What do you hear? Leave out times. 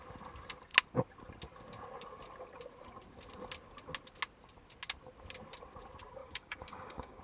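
Underwater sound picked up by a submerged camera: a scattered run of sharp clicks and crackles over a muffled water background, with several louder swishes of moving water.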